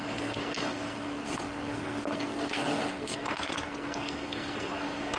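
Light metallic clinks and taps of engine parts being handled and set down on a rickshaw engine's crankcase during assembly, coming irregularly with a small cluster in the middle and another near the end, over a steady faint hum.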